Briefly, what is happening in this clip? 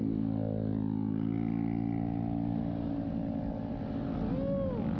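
A motor vehicle's engine running steadily at an even pitch.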